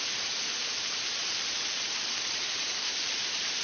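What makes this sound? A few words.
rain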